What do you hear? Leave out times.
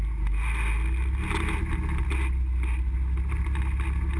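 ATV engine running under way on a rough dirt trail, heard from on board, with frequent short knocks and rattles of the machine over bumps.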